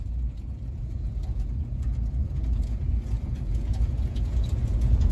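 Low, steady engine rumble heard from inside a vehicle cab, growing gradually louder.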